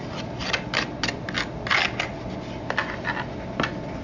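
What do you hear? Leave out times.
A utensil scraping and clicking against a small ceramic bowl as melted butter is scraped out of it: a run of short, irregular scrapes and taps.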